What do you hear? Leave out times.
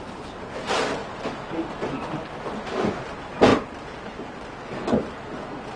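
Rescue equipment being unpacked by hand.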